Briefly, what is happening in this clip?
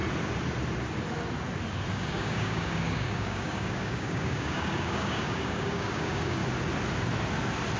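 Steady road traffic noise: buses, cars and motorbikes running around a busy roundabout, an even rumble and hiss with no single vehicle standing out.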